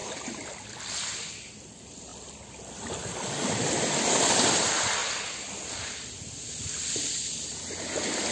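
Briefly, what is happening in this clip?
Small sea waves lapping and washing onto the shore.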